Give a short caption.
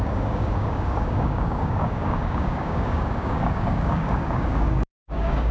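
Steady road traffic noise.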